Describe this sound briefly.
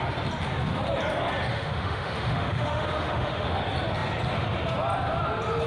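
Echoing hubbub of many voices in a large hall.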